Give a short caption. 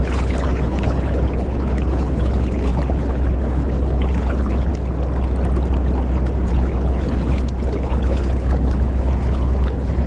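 Wind rumbling on the microphone over the steady wash and lapping of a choppy river.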